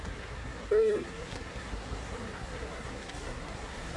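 A single short hummed note from a woman's voice, rising then falling in pitch, about a second in, over a steady low background rumble.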